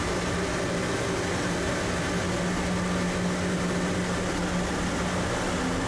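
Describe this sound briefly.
Rubber-tyred automated airport people mover running at speed through its tunnel, heard from inside the car: a steady drone of tyres and running gear with a steady low hum underneath.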